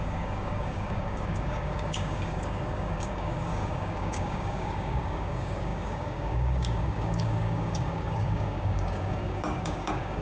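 A metal fork clinking and scraping on a plate while picking at a cooked fish: a few scattered clinks, the sharpest two close together near the end, over a steady low background hum.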